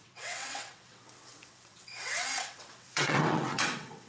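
Power drill whirring in two short bursts, its pitch spinning up and falling back each time, then a louder, harsher run near the end.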